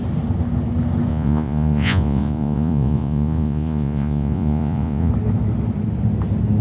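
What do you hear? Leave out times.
Steady low mechanical hum and rumble.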